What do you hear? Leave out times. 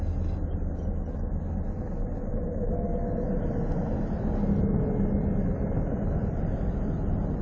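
Steady low rumble of a vehicle heard from inside a car's cabin, with faint indistinct voices under it.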